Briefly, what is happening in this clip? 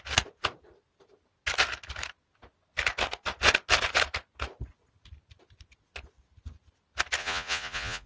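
LEGO Technic plastic parts clicking and rattling as they are handled and rummaged through in a plastic parts tray, in several short bursts of clatter.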